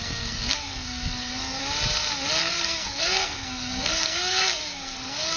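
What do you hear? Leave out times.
Kyosho Nitro Blizzard's small .11 nitro engine running.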